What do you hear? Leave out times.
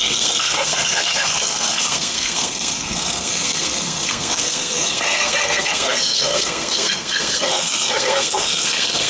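Garden hose with a spray nozzle on jet setting, water spattering steadily onto a lawn tractor's engine, its strength rising and falling as the jet moves: rinsing off degreaser.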